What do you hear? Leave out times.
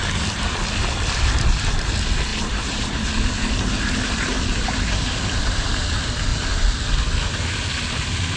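Wind rumbling on the microphone over a steady hiss of splashing water from the pond's spray fountain.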